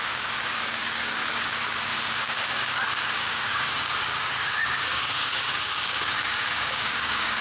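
Potatoes and carrots sizzling steadily in olive oil in a hot cast-iron skillet on a charcoal grill, with faint scrapes as they are stirred.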